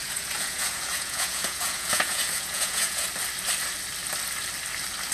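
Chicken pieces frying skin side down in bacon grease in a pan: a steady sizzle with scattered pops and crackles.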